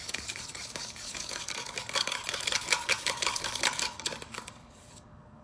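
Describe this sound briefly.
Metal spoon stirring a watery cobalt oxide and water mix in a small plastic cup: a quick run of clicks and scrapes as the spoon knocks and rubs against the cup.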